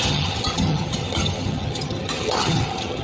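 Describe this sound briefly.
Badminton rally.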